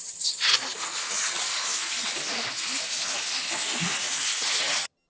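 Compressed-air spray gun hissing steadily as it blasts petrol through a carbon-fouled intake manifold to wash it out; the hiss cuts off suddenly about five seconds in.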